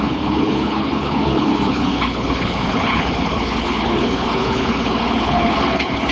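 Diesel engines of a Samsung wheeled excavator and a Massey Ferguson 260 tractor running hard together, a loud, steady rumble, as the excavator's bucket hauls the tractor and its loaded sand trolley.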